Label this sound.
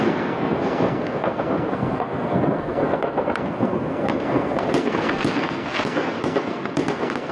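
fireworks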